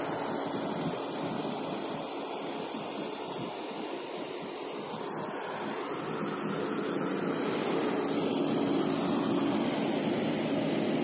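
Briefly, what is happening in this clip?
Fendt tractor's diesel engine running steadily as the snow-chained tractor manoeuvres slowly.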